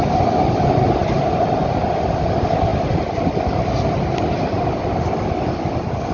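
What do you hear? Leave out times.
DART electric light rail train running along the platform with a steady rolling rumble.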